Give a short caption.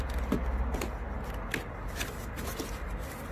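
Plastic clips and tabs of a Vauxhall Astra J's front grille snapping loose from the bumper cover as it is pulled out by hand: a series of sharp clicks with plastic scraping between them, over a low rumble.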